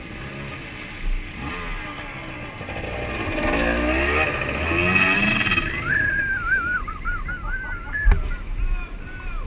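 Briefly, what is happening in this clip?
Trail motorcycle engines revving as a bike rides through a flooded ford, with water splashing.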